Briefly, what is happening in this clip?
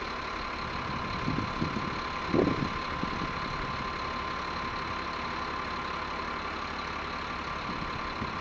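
M142 HIMARS launcher truck's diesel engine running steadily.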